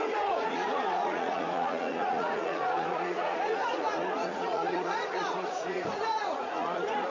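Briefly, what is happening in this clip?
Crowd chatter: many voices talking over one another in a steady babble, no single voice standing out.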